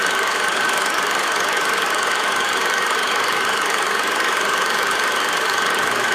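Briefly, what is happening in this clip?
A small machine running steadily.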